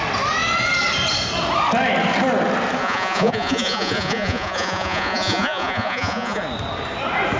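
A basketball being dribbled on a hardwood court, the bounces ringing in a large gym, over constant indistinct shouting from players and spectators.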